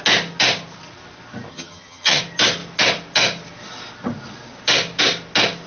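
Sharp metallic knocks in three quick runs of three or four, about three a second, with pauses between: the key of a three-jaw lathe chuck being struck to snug the jaws tight, with the chuck turned between runs.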